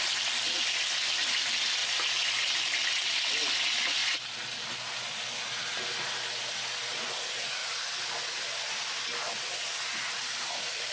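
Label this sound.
frying food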